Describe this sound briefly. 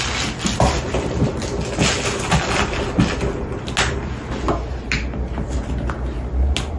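A leather handbag being packed and handled on a tabletop: soft rustling with about five sharp clicks scattered through.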